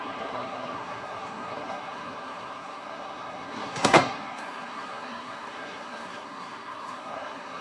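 A TGV Lyria passenger door sliding shut with one loud clunk about three and a half seconds in, over the steady, multi-tone whine of the train standing at the platform.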